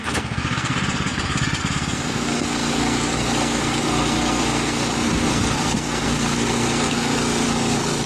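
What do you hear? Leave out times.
Woodland Mills HM122 bandsaw mill's small gasoline engine starts and runs steadily.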